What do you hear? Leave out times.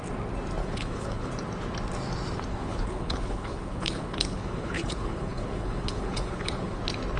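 Close-miked chewing and biting of a crisp fried snack: irregular crunches and wet mouth clicks over a faint steady hum.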